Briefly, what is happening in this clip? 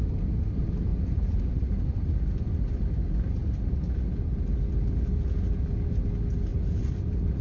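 Cabin noise of a jet airliner rolling on the ground after landing: a steady low rumble from the engines and wheels.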